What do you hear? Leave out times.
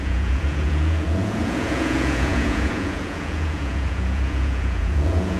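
Jeep Wrangler TJ's 4.0-litre AMC inline-six running with its accessory belt refitted.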